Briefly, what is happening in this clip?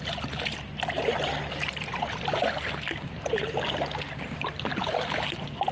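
Kayak paddle strokes in calm river water: irregular small splashes with water trickling and dripping off the paddle blades.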